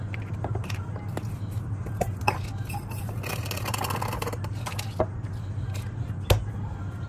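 Spice jars being handled: small plastic and glass clicks and knocks as caps are twisted off and a shaker lid is put on. A little under three and a half seconds in comes a short rattling rush of dried rosemary being poured from a store jar into an empty plastic shaker jar.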